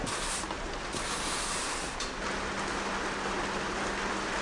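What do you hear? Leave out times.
Push broom with coarse bristles sweeping dust and grit across a concrete floor.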